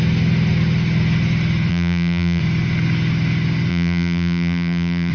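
Malibu wakeboard boat's inboard engine running steadily under way, with its wake churning.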